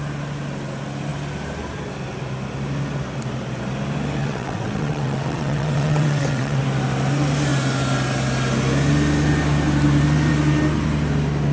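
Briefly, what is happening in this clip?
Jeep Grand Cherokee engine working under load on a sandy off-road slope, its note rising and falling with the throttle.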